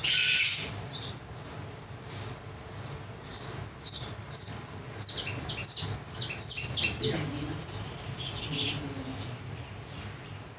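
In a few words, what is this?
bird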